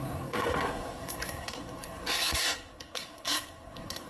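Handling a cordless drill while changing to a larger bit: small metallic clicks and rattles from the chuck and the steel bit, with a dull knock about two and a half seconds in. The drill motor is not running.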